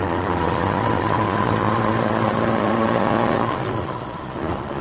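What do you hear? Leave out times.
A vehicle engine accelerating.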